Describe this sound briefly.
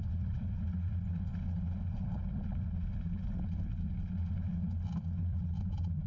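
Steady low rumble of wind and motion noise on a moving camera's microphone, with a few faint clicks.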